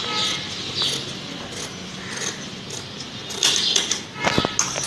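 Large fabric scissors cutting through layered net lace and cotton lining, a soft crunching snip with each stroke, then a few sharp clicks of the scissors near the end.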